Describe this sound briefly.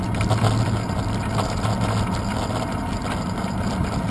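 Bicycle riding over a paved path, heard through a handlebar-mounted GoPro Hero 2: a steady rumble of tyres and road vibration with frequent short knocks and rattles from bumps in the surface.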